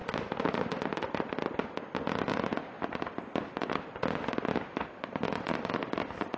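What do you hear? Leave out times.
Aerial fireworks display.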